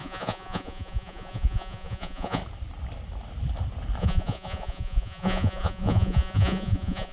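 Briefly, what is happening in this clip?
A horse's hooves clopping.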